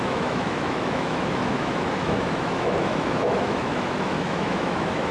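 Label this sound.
noise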